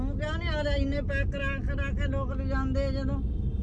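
A woman talking inside a moving car's cabin, over the steady low rumble of the engine and road noise.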